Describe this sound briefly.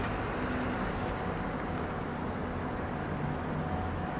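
Street traffic: car engines and tyres passing over a steady low hum.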